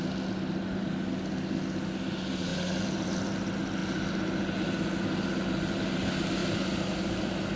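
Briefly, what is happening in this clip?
John Deere tractor pulling a Bednar MZ 6000 trailed mulcher through pasture grass. The engine and the spinning mulcher rotors make a steady, even drone.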